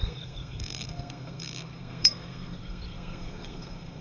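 Spinning reel being worked by hand to pull line off the spool: two short rasps, then a sharp click a little after two seconds in.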